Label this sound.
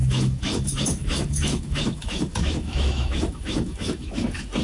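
paper handling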